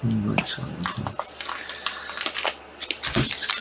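Plastic card sleeves and rigid top loaders crinkling and clicking as sleeved trading cards are handled and stacked, with irregular crackles and a couple of sharper clicks.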